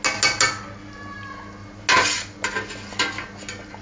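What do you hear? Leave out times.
A metal spoon clattering and scraping against a kadai as fried paneer pieces are added and stirred into boiling spinach gravy.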